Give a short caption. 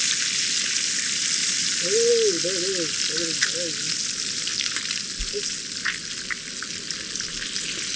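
Trout fillets frying in hot oil and butter in a frying pan.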